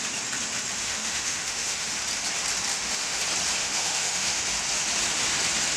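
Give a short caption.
Several Plarail Advance battery-powered toy trains running at once on plastic track: a dense, steady whirring rattle of their small gear motors and wheels.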